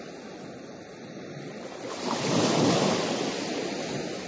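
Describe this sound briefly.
Ocean surf breaking against coastal rocks.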